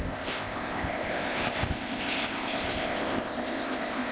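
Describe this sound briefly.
Class 66 diesel locomotive hauling an engineering train past at close range, its two-stroke V12 engine growing louder as it draws level.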